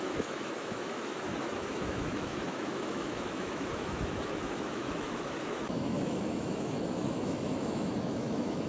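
Mountain stream rushing over rocks, a steady rush of water. About two-thirds of the way in it gives way to a lower, steady roar: a small canister gas stove burning under a titanium pot.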